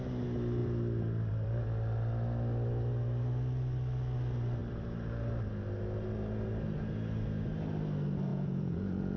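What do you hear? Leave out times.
Motorcycle engine heard from on board on a track lap.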